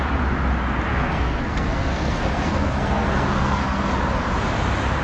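Steady road traffic noise from cars on wet asphalt, with an engine hum coming through in the middle of the stretch.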